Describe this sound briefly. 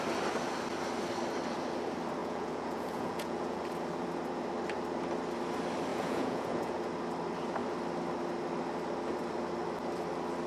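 A steady mechanical hum at an unchanging pitch, under faint rustling and a few light knocks as a moving blanket is handled around a pinball cabinet in a pickup bed.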